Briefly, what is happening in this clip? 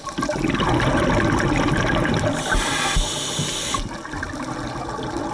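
Scuba diver breathing underwater through a regulator.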